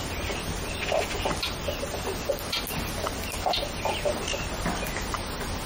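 Songbirds at feeders giving scattered short chips and clucking calls, mixed with sharp clicks, all faint.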